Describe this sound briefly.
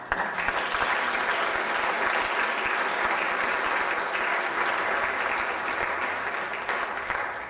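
Audience applauding.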